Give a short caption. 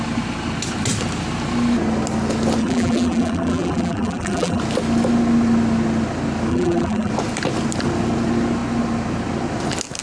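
Tractor engine running steadily.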